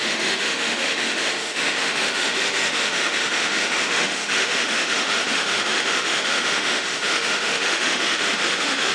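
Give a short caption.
Spirit box sweeping the radio band: a continuous hiss of static, chopped into rapid even pulses, with a few faint clicks along the way.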